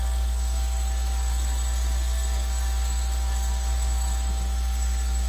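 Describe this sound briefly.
Steady low hum with an even hiss and a few faint constant whines: electrical noise on the recording, unchanging throughout, with no other sound.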